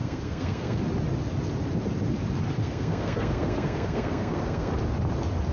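Thunderstorm: steady heavy rain with a continuous low thunder rumble underneath, no single sharp clap.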